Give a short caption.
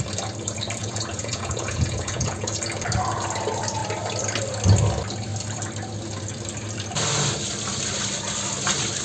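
Kitchen tap running into a stainless steel sink while dishes are washed by hand under it.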